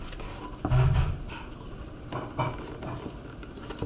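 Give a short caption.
Scattered knocks, clicks and clinks of tools and a shoe being handled at a cobbler's bench, with a few sharper knocks standing out.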